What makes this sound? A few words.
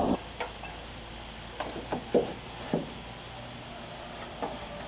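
helicopter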